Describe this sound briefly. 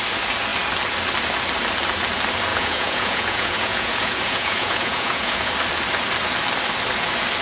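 Rain falling steadily: an even hiss of drops that does not let up.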